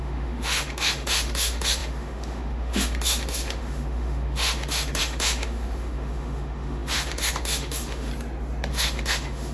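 Trigger spray bottle of water squirted onto hair in quick runs of three to five sprays, with short pauses between the runs.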